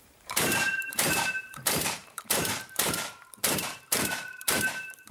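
A fast string of about eight shotgun shots, roughly half a second apart, several of them followed by a short ringing tone.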